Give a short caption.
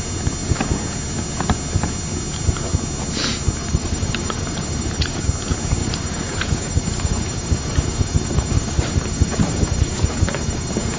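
Footsteps and scattered small clicks and knocks as someone walks through an empty building, over a steady hiss with faint high whine from the camcorder.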